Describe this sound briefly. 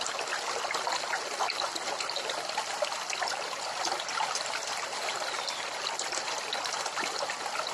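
Shallow stream running over rocks, a steady rush of water.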